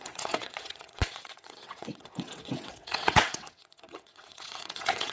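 Clear plastic blister packaging crinkling and crackling as hands flex and twist it to free a toy accessory, with sharp clicks and snaps of the plastic; the loudest snap comes about three seconds in.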